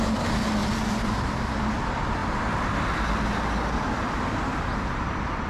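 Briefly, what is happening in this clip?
Steady road traffic on a wet, snowy road: tyres hissing as cars pass, several swelling and fading past one after another.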